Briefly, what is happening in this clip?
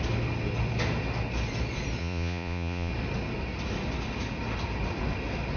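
Steady low mechanical hum with a thin high steady tone above it and occasional light clicks.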